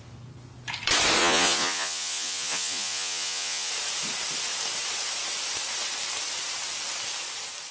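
A pane of tempered glass shatters from thermal shock over a hot glass-ceramic cooktop: one sudden loud crash a little over half a second in, then a steady hiss with scattered faint clinks.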